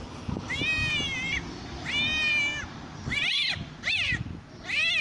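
A man imitating a cat by voice: a run of about five meows, each rising then falling in pitch.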